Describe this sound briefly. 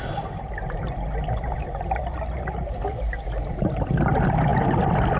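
Scuba diver breathing underwater through a regulator.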